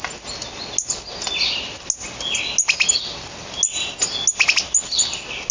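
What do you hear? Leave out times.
Northern cardinal nestlings begging for food with rapid, high-pitched chirps, over lower chirping calls, with many sharp clicks throughout.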